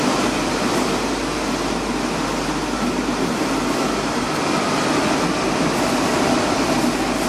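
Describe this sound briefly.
InterCity 125 (HST) diesel train moving slowly past at close range: a steady rumble of coaches rolling by.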